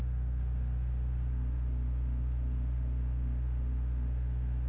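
Cat E70B excavator's diesel engine running at a steady, even speed, a constant low drone heard from inside the cab while the boom is worked on the hydraulic controls.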